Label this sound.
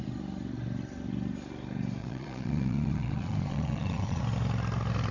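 riding lawn mower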